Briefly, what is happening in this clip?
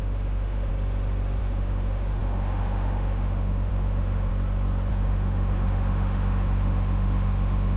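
Audi RS5 Sportback's 2.9-litre twin-turbo V6 idling steadily, with no revving.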